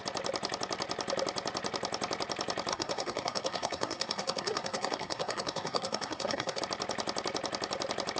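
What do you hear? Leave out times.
Self-built model flame-eater (hot-air vacuum) engine running steadily: a rapid, even run of sharp knocks, almost like a small diesel.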